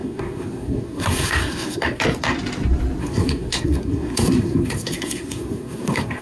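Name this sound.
handling noise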